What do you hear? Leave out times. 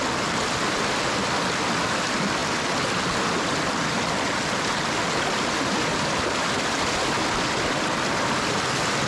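Small rocky mountain stream rushing and splashing over rocks and little cascades, a steady close-up rush of water.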